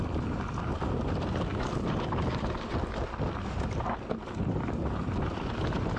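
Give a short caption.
Wind rushing over the microphone together with the rattle of a mountain bike rolling down a rough, rocky dirt trail, with many small knocks from the bike and its tyres over stones.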